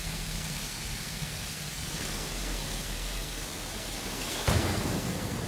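Rain pouring steadily in a storm, with a sudden loud crack of thunder a little under five seconds in that trails off into a low rumble.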